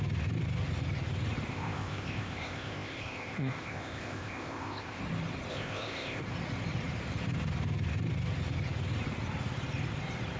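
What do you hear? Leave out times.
Tuk tuk taxi's engine running and road noise, heard from its open-air rear passenger cab amid city traffic. It is loud.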